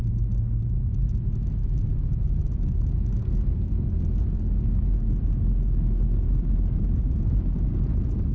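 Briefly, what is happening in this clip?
Honda ADV160 scooter riding at steady speed: a constant low rumble of wind on the GoPro microphone mixed with the single-cylinder engine running.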